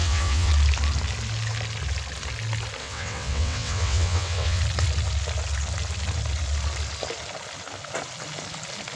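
Fish frying in hot oil in a small pot: a steady sizzle thick with fine crackles and pops. A low rumble runs under it and stops about seven seconds in.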